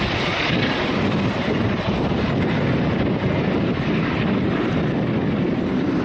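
Emirates Airbus A380's four jet engines rumbling steadily as the airliner passes low on final approach, mixed with heavy wind buffeting on the microphone.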